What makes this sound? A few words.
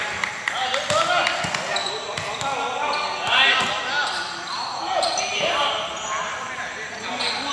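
basketball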